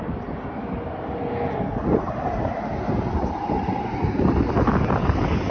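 Wind buffeting the microphone over a steady drone of passing traffic.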